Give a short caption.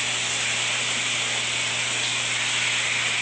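Shower water spraying in a steady hiss onto a person and the tiled floor.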